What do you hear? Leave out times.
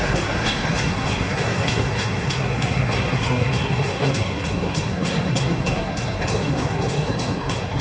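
Hi-rail track inspection truck running on the rails close by: a low engine drone under a rapid, regular clicking of its wheels on the track.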